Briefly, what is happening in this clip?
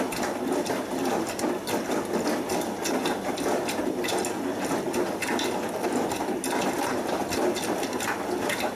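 Beko WMB81445L washing machine's drum tumbling a load of wet clothes during the main wash, with a steady churning and many small clicks and knocks.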